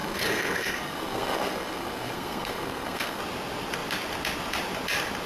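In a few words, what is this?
washer and nut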